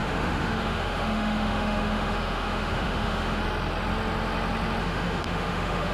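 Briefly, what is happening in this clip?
Backhoe's diesel engine running steadily while the bucket arm is moved slowly, its hum shifting slightly in pitch a couple of times.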